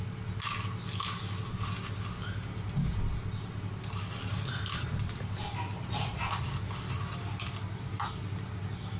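Fingers pinching chopped nuts from a small bowl and sprinkling them onto ice-cream mix in a silicone popsicle mould: scattered light crunches and ticks, with a soft thump about two and a half seconds in, over a steady low hum.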